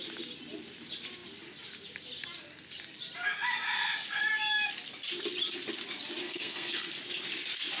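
Chickens in a yard, with a rooster crowing for about a second and a half, starting around three seconds in. Scattered sharp clicks and knocks follow near the end.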